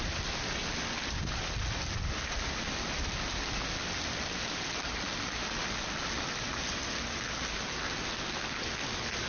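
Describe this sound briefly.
Steady rain falling, an even hiss of drops.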